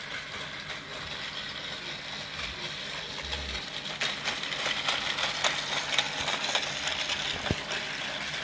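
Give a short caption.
Battery-powered Tomy toy trains running on plastic track: a steady whirring of the small motors and gears, with the wheels rattling and clicking over the track. It swells and fades as the trains come close and move away.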